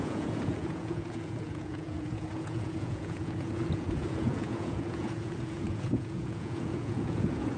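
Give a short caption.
Steady wash of sea waves on breakwater rocks, with rain and wind on the microphone, under a constant low drone that holds one pitch throughout.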